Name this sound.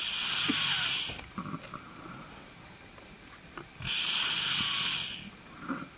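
buffalo breathing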